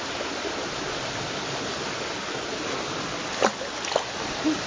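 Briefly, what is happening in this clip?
Swift water rushing steadily through a small ditch culvert.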